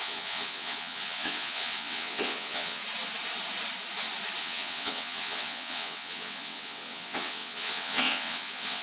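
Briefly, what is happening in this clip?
Green beans sizzling in a stainless steel skillet on an electric stovetop, stirred with a spatula that knocks against the pan now and then.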